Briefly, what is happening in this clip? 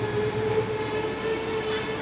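SA106 diesel railbus accelerating: its engine and transmission whine rises steadily in pitch and grows louder as it gathers speed.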